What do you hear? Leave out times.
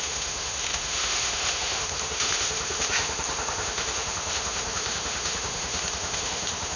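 Wild-vine strands rustling and clicking as they are woven by hand into a round basket base, over a steady high insect drone.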